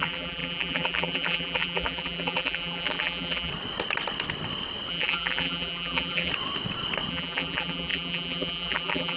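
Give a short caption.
Wood fire crackling.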